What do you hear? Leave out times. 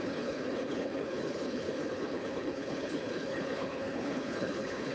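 A freight train of steel tank cars rolling past on the near track: a steady, loud rumble and rattle of wheels on the rails.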